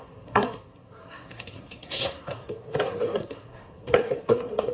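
A utensil scraping and clinking against the plates of a waffle maker, prying a cooked omelette loose. A sharp click about half a second in, then a run of scraping strokes that grows busier in the second half.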